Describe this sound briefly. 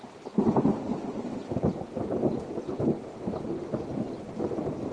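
Steady rain falling.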